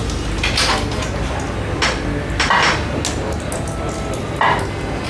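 Tablets being handled and pressed out of a blister pack: a few short, sharp crinkling clicks spaced irregularly, the loudest a little under three seconds in, over a faint low hum.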